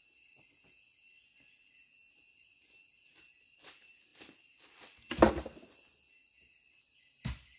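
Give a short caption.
Insects chirring steadily in a high, even drone, with several sharp knocks scattered through.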